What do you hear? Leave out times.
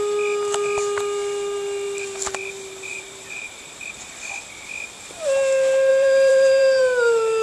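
A woman imitating a wolf howl with her voice, as used in wolf surveys to draw an answering howl from wild wolves.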